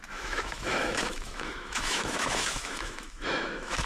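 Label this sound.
breathing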